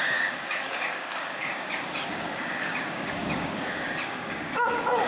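Birds calling with short, high chirps over a faint hiss. About four and a half seconds in, a louder run of harsh cawing calls repeats several times in quick succession.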